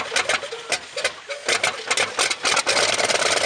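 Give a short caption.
Kamov Ka-26 helicopter's Vedeneyev M-14V-26 nine-cylinder radial piston engine cold-starting hard on compressed air.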